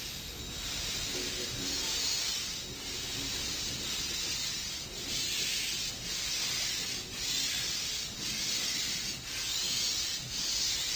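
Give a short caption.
Steam locomotive Southern Railway 630, a 2-8-0 Consolidation, working with its cylinder cocks open.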